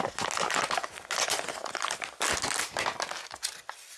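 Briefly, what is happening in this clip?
Plastic candy pouch crinkling as it is handled and torn open.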